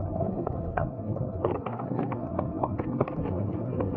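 Water noise picked up by a GoPro Hero9 held underwater: a muffled, steady low rumble with scattered small clicks and knocks.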